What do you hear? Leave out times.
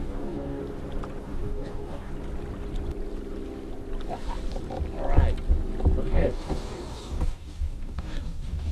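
Fishing boat on the water.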